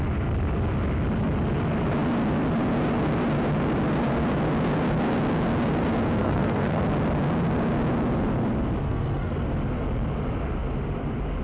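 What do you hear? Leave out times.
Automatic car wash heard from inside the car: a loud, steady rush of water spray and washing machinery on the body and windshield.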